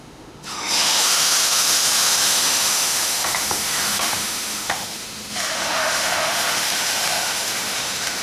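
Hot oil and ghee sizzling in a pan as the molokhia tasha of minced garlic fries. The sizzle flares up suddenly about half a second in and again about five and a half seconds in, fading after each, with a utensil stirring and lightly tapping the pan between.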